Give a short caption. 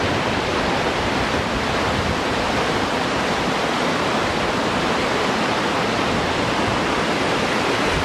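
Creek water rushing and splashing over rocks in small cascades: a steady, even rush.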